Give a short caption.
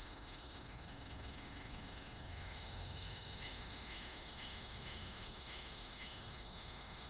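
A cicada shrilling loudly.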